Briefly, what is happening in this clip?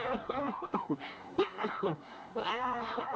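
A person's voice in short, broken vocal sounds with sharp breaths between them.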